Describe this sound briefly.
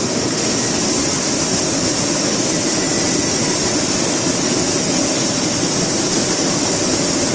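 LDPE blown film extrusion line running: a loud, steady rush of air and machine noise.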